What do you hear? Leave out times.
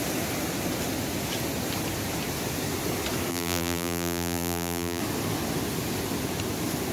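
Fast, silty mountain river rushing over rocks.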